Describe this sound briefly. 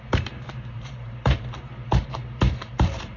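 Small plastic rubber stamps being pressed onto tissue paper and set down on a cutting mat.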